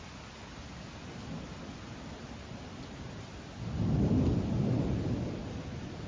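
Steady rain with a rumble of thunder that breaks in about three and a half seconds in, louder than the rain, and fades away over the next couple of seconds.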